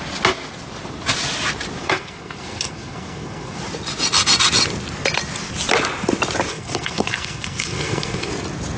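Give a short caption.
A few sharp knocks.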